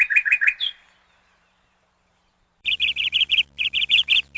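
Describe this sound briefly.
Indian ringneck parakeets chirping.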